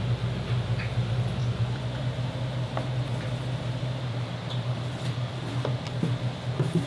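Steady low mechanical hum of kitchen equipment, with a few faint clicks and taps scattered through, more of them in the second half.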